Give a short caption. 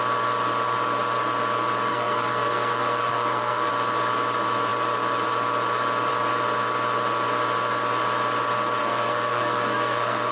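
Metal lathe running at a steady speed, a low hum with a few fixed tones, while a 5/16-36 tap in the tailstock chuck threads a brass rifle case held in the spinning chuck.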